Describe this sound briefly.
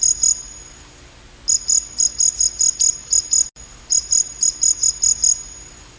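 A cricket chirping.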